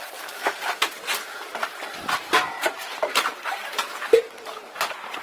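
Irregular taps and knocks of runners' footsteps and plastic cups being handled at a drinks table.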